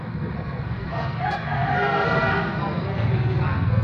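A single drawn-out pitched call lasting about two seconds, over a low steady hum that grows louder near the end.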